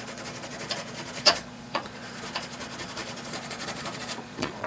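Toothbrush bristles scrubbing rapidly over the soldered pins of a Naze32 flight controller board, a faint dry scratching, wet with rubbing alcohol to clear solder flux from between the pins.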